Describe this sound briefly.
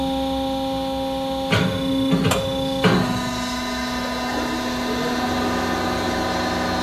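Ercolina Mega Bender 030 mandrel tube bender running with a steady machine hum.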